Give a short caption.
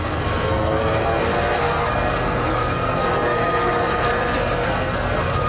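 Warn electric winch on a Ram Power Wagon spooling in its cable with no load, the line guided on by hand.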